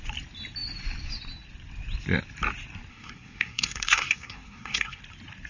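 Water sloshing and splashing in a plastic bucket as hands grope for and cup a small carp. There is a flurry of splashes about three and a half seconds in.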